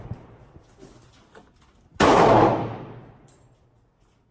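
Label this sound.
handgun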